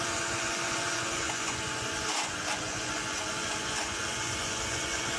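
Handheld hair dryer running steadily: a hiss of blown air under a steady motor whine, heating the microwave oven's membrane keypad to soften the glue between its layers. There is a brief handling bump about two and a half seconds in.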